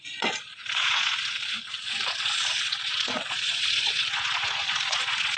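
Fried fish head going into a wok of hot mustard oil with onions and green chillies, sizzling steadily from about a second in. A metal spatula clicks against the wok a few times.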